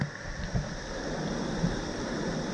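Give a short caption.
Waterfall pouring into a plunge pool close by, a steady rush of falling water.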